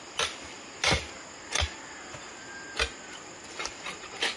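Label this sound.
knocking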